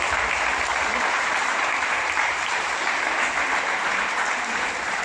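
A large group applauding: dense, steady clapping that eases off slightly toward the end.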